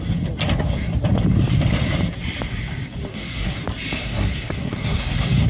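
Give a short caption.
1916 Decauville narrow-gauge steam locomotive running past, its exhaust coming in slow uneven beats, with scattered light clicks from the running gear and track. Wind rumbles on the microphone.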